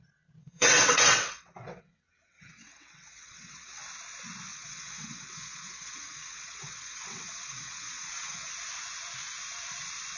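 A metal ladle scraping and clattering in a metal wok once, briefly and loudly, then a few light knocks. From about two and a half seconds in, the liquid in the wok on the gas flame gives a steady hiss that slowly grows louder as it heats.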